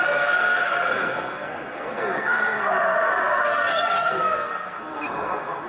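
Roosters crowing: two long, held calls, the second starting about two seconds in and lasting longer.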